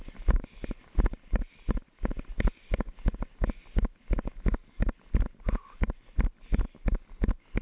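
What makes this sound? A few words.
footsteps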